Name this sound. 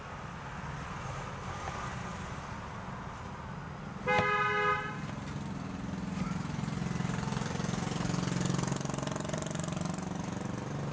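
vehicle horn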